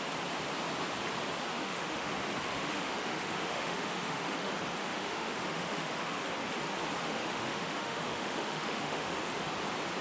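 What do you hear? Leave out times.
Steady rush of a swollen mountain creek running high and fast.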